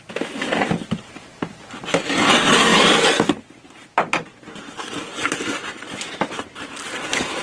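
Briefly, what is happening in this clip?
A knife slitting the packing tape on a cardboard shipping box: scattered scrapes and taps on the cardboard.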